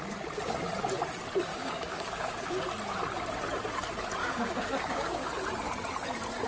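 Shallow mountain stream trickling steadily over rocks.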